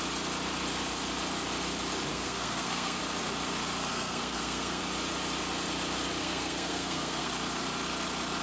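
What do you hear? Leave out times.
Multi-purpose chopper/shredder machine running steadily while grinding plant material, a constant machine drone with the rush of the shredded material being thrown out.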